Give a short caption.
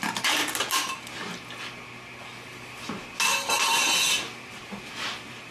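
A clear plastic tennis ball can being handled and opened: scattered clicks and knocks from the lid and the balls shifting in the tube.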